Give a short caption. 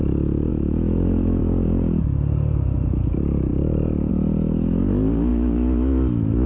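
Dirt bike engine revving up and down continually as the throttle is opened and closed through the turns, loud and close throughout.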